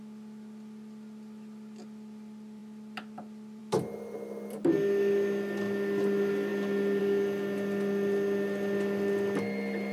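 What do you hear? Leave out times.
Stepper motors of a home-built 3D printer driving its axes: a click.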